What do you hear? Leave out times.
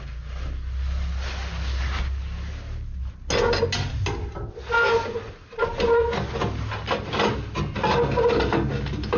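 Cloth rubbing close to the microphone.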